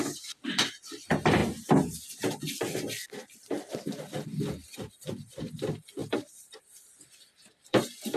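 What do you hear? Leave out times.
A screwdriver and gloved hands working at the screws of a washing machine's lid: irregular knocks, clicks and scraping.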